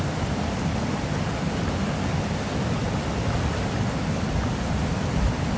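Steady rushing of a small mountain river's flowing water.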